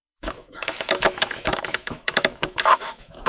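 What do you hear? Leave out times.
Camera handling noise.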